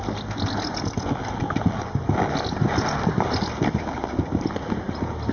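Hoofbeats of a paint horse cantering on soft arena dirt, a quick uneven drumming. They grow louder as the horse passes close, about two and a half to three and a half seconds in, then fade.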